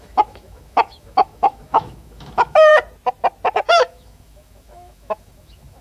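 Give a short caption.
Domestic hens cackling.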